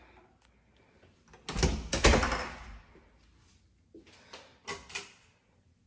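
Wooden closet door being opened: a loud cluster of thumps and knocks about one and a half seconds in, then a few lighter clicks and knocks a couple of seconds later.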